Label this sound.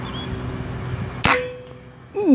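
rifle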